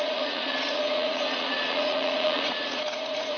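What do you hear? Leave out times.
Radio-controlled scale excavator working.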